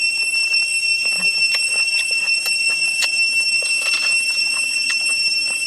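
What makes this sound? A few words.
eating sounds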